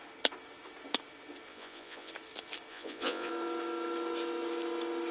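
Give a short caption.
Paper wrapping being torn and peeled by hand off a Roman candle's cardboard tube: scattered sharp rips, crinkles and clicks.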